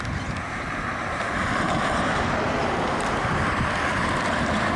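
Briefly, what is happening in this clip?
Road traffic: cars passing close by, engine and tyre noise swelling and fading.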